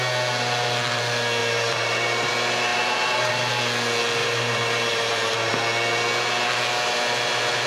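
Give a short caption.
Small rotary tool with an abrasive wheel running against a threaded metal fitting.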